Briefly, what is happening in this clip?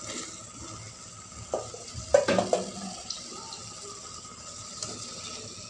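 Steel ladle scraping and clinking against the inside of a pressure cooker pot while stirring raw mutton into thick masala.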